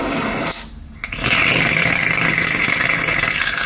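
A gas torch hisses briefly on a PTFE-wrapped wire with a tape starter, then stops. About one and a half seconds in, the wire flares up in liquid oxygen with a loud, dense crackling sputter. It lasts about two and a half seconds and cuts off near the end.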